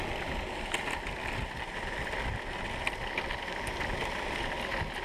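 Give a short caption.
Wind buffeting a GoPro's microphone as a freeride mountain bike rolls fast downhill, with the tyres rumbling over a rough path and frequent small knocks from bumps.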